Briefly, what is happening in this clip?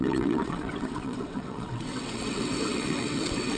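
Scuba diver breathing out through a regulator underwater.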